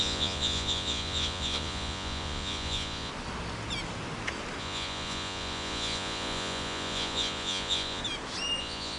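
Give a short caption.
Birds calling: quick series of short chirps.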